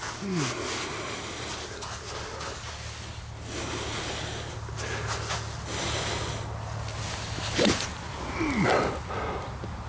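Golf club striking through wet bunker sand on a bunker shot: one sharp thud of impact about seven and a half seconds in.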